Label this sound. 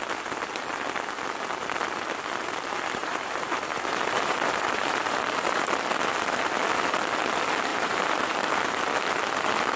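rain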